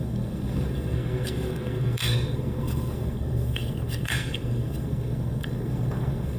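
Small sharp plastic clicks as FASTER S600 wireless earbuds are pressed into their charging case and the case is handled: two louder clicks about two and four seconds in, with a few fainter ones between.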